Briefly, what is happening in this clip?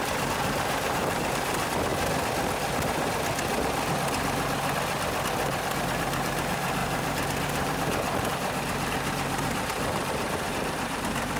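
Caterpillar D8 crawler tractor's engine running steadily at idle.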